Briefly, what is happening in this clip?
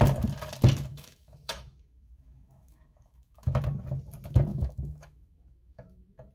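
Metal fork scraping and tapping on a waffle iron's nonstick plate, prying up hardened, burnt lollipop candy, with many small clicks.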